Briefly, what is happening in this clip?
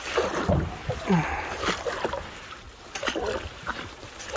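Wooden canoe paddles stroking through calm lake water.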